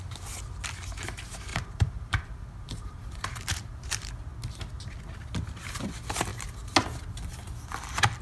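Clear plastic bags of wooden game tokens crinkling as they are handled and packed into a cardboard game box, with scattered light clicks and taps from the tokens and cards.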